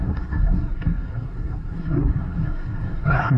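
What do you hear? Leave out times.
Outrigger canoe paddling: paddle blades catching and pulling through the water in repeated strokes, with water washing along the hull.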